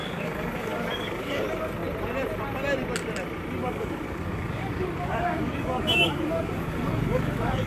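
Escorts DigMax II backhoe loader's diesel engine running steadily under indistinct overlapping voices of an onlooking crowd, with a couple of brief sharp knocks.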